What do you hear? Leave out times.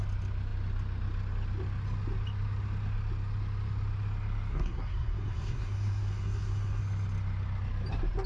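Tractor engine running steadily, with scattered knocks and rattles; the engine note changes briefly a couple of times.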